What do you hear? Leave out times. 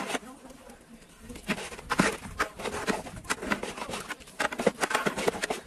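Long metal ladle stirring chunks of beef in a large aluminium cooking pot, with irregular scrapes and knocks against the pot.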